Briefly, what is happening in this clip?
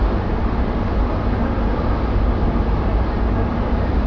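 Powder coating booth at work: a steady rumble from the booth's extraction fan and the spray gun's compressed air, with a low hum underneath.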